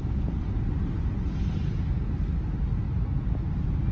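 Steady low rumble of wind and ship noise on a car ferry's open deck.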